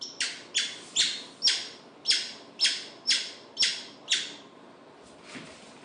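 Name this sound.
squeaky toy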